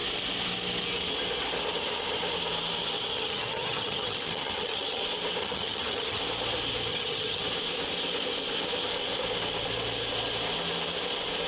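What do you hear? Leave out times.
Large heavy-duty belt sander running steadily, with a cast-iron exhaust manifold pressed against the moving abrasive belt, grinding its warped mating face flat.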